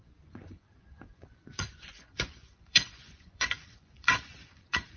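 A garden hoe chopping into grass and weeds, about six sharp strokes roughly one every 0.6 seconds, beginning about two seconds in.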